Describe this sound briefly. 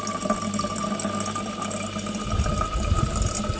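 Cold tap water running into a plastic malt extract bottle, filling it, with a faint tone that rises slowly as the bottle fills.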